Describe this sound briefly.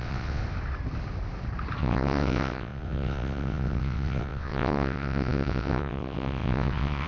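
Airflow buffeting the GoPro's microphone during a paragliding flight: loud, gusty wind rush that swells and eases.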